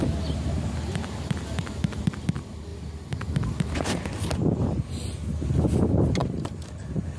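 Wind blowing on the microphone over the low rumble of a slow-moving vehicle, with scattered light knocks and louder gusts in the middle.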